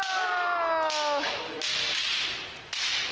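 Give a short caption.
Bamboo shinai strikes cracking sharply several times.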